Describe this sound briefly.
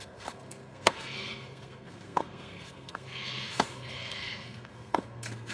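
Tennis ball struck by rackets in a steady rally.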